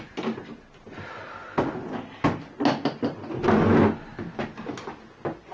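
Handling noises on a desk: a string of clicks and knocks, with a brief rustle about three and a half seconds in, as a book and an aluminium case are handled.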